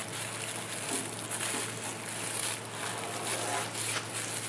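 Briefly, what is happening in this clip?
Plastic masking film crinkling and rustling as it is pulled from a roll and handled over the engine bay, with small irregular clicks and scrapes.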